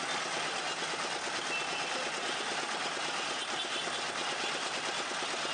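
Belt-driven sugarcane-crushing machine running steadily, with a fast, even mechanical rattle.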